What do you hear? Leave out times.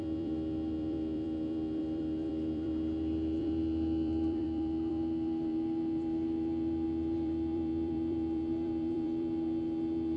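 Steady drone of a Boeing 737's CFM56 turbofan engines heard inside the cabin during the climb after takeoff: a strong low hum with a rumble beneath and a thin high whine above.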